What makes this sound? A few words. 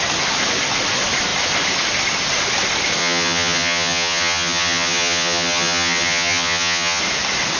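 ambient noise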